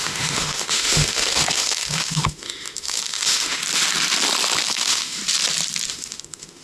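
Footsteps crunching and rustling through dry leaf litter, in irregular bursts that are loudest about halfway through and die down near the end as the walker stops.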